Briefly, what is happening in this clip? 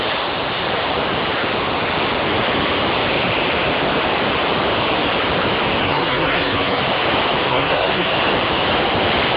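Small model steam traction engine running on compressed air, giving a steady hiss with no separate exhaust beats.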